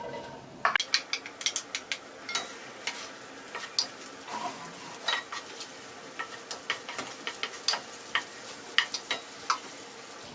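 Sliced onions sizzling in hot oil in a nonstick wok as they are sautéed, while a wooden spatula stirs them, knocking and scraping against the pan in quick, irregular clicks that start about half a second in.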